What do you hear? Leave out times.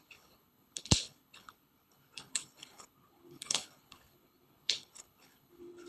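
Glossy slime being pressed and kneaded by hand, giving about six sharp wet pops and clicks.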